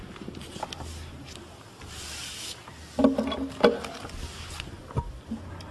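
Courtroom handling noise as a lawyer comes up to the lectern: a soft rustle, then a short low sound with two sharp knocks a little past halfway, and another light knock later.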